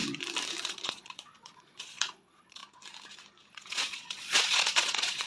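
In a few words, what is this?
plastic bag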